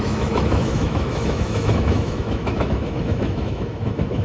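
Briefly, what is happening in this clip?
JR 115 series electric train passing close by.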